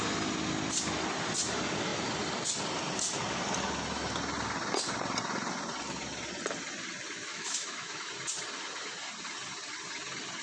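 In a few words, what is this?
vehicle engine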